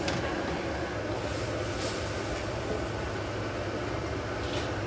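Steady low rumble of a food stall's cooking area, with a few faint clinks of metal utensils.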